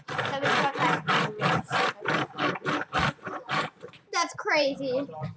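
A child's voice: a quick run of short syllable-like sounds without clear words, then a long vocal sound sliding up and down in pitch near the end.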